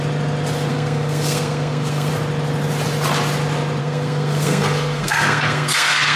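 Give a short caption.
Knocks and clatter of a stepladder being set up beside a wheelie bin and rubbish being moved.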